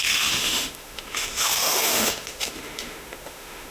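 Masking tape being peeled off a freshly painted part: two rasping pulls, the second one louder, followed by a few light clicks as the part is handled.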